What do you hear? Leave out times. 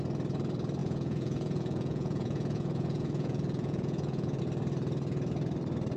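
Small outrigger fishing boat's engine running steadily at an even speed with the boat under way, a constant hum with no change in pitch.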